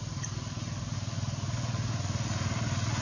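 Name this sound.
vehicle engine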